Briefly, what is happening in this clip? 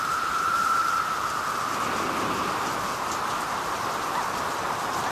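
Storm at sea: howling wind whose pitch slowly rises and falls over a steady rush of rain and spray.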